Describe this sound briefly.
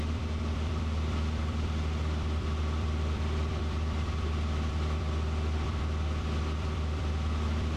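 Cessna 150's four-cylinder Continental O-200 engine and propeller in flight, a loud steady drone heard from inside the cabin.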